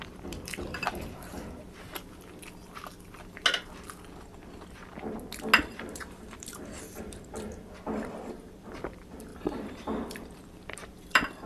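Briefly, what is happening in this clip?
Close-miked chewing and biting of chicken momo dumplings: soft, wet, irregular mouth sounds with a few sharp clicks.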